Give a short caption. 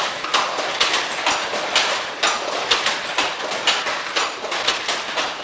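Hand loom weaving.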